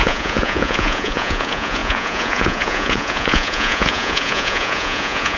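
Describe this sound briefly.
Mountain bike rolling fast down a loose gravel road: steady crunch of the tyres over stones, with many quick clicks and knocks as the bike rattles over bumps.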